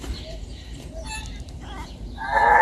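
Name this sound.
sheep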